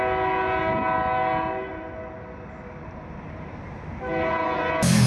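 Train horn sounding a long, steady chord, then a second blast about four seconds in that cuts off abruptly. Near the end a car engine takes over loudly.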